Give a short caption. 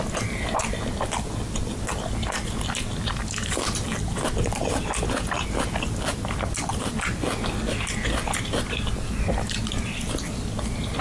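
Close-miked eating: a man chewing mouthfuls of rice and curry eaten by hand, with crunching and many sharp wet mouth clicks at an irregular pace.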